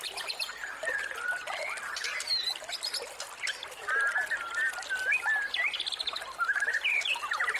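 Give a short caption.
Small songbirds singing a busy mix of sharp chirps, warbles and quick trills over a trickle of running water.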